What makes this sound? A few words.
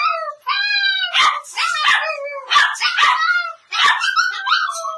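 dog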